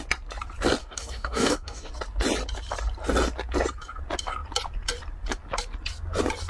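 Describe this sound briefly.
Close-miked eating sounds: wet slurps and chewing smacks as spicy sauced noodles are eaten, in a dense run of short clicks, with chopsticks scraping a metal bowl.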